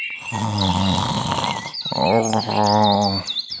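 Two long, low snores from the old owl character, as if asleep. Small bird chirps sound faintly during the second snore.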